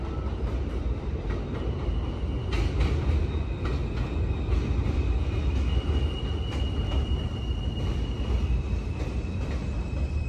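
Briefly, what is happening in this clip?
New York City subway train rolling along the elevated tracks and past, with a steady rumble of wheels on rail and clacks over the rail joints.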